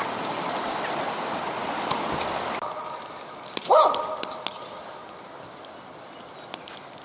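Fast river water rushing, cutting off about two and a half seconds in; then a dog barks once, loud and short, about a second later, with a few sharp clicks around it.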